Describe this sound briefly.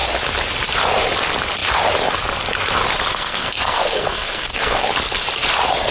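Pork curry sizzling in a pan as the meat and masala are fried down (kosha) with yogurt.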